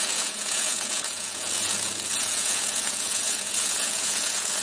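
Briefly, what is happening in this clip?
Hobart MIG welder running flux-core wire, its arc crackling in three long welds.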